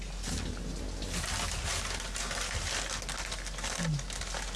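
Newspaper rustling and crumpling in rubber-gloved hands, a run of crackly bursts through the middle, with a short low falling hum near the end.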